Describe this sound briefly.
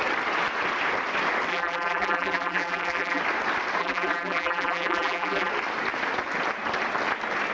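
Audience applauding steadily, a dense clapping that carries on without a break.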